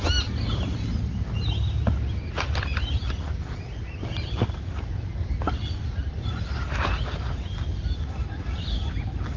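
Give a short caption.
Birds calling on and off over a steady low rumble, with a few sharp knocks and scrapes as wooden boards are handled and set down on the ground.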